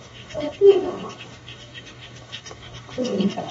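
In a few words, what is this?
marker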